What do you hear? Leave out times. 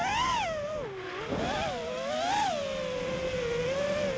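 The electric motors and propellers of an FPV quadcopter whine, heard from the onboard camera. The pitch rises and falls with the throttle.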